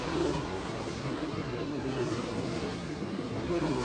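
Dirt late model race cars' V8 engines running at speed as the pack laps the dirt oval, a steady blended engine noise with no single car standing out.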